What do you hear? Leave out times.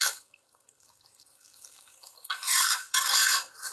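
A metal spatula scraping and clinking against a two-handled metal karahi as spinach is stir-fried. The stirring comes in short bursts with quiet gaps between, the pan ringing briefly at each knock.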